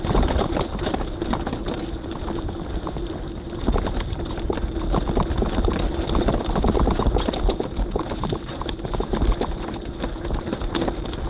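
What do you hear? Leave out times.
Mountain bike riding down a rough dirt trail, rattling with many small knocks and clicks over the bumps over a steady hum.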